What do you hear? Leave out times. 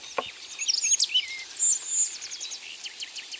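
Songbirds chirping and calling on and off, with a few sharp knocks as a knife handle taps pomegranate seeds out of a halved fruit.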